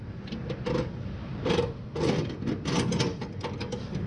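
Nut and washer being spun by hand onto a transmission crossmember mounting bolt: small irregular metal clicks and rattles over a steady low background hum.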